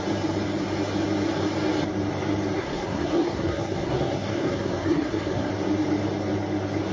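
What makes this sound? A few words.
lathe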